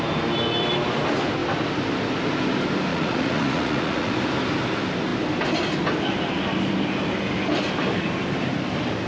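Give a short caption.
Busy city street noise.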